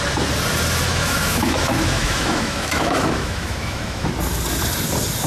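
WD-40 aerosol can spraying in a steady hiss onto the seized propeller hub of an air-conditioner fan motor, to free the stuck propeller, with a few knocks of handling against the metal. The spray cuts off suddenly about five seconds in.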